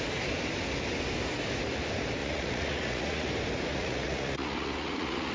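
Steady rushing roar of a fast river running over whitewater rapids. About four seconds in, the sound changes slightly and loses some of its upper hiss.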